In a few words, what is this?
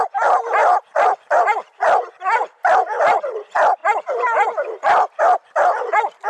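hound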